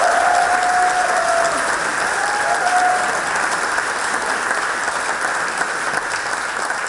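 A large audience applauding steadily to welcome a speaker, fading out near the end.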